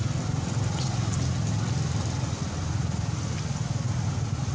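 Steady outdoor background noise: a loud, even low rumble with a hiss above it, and two faint ticks about a second in.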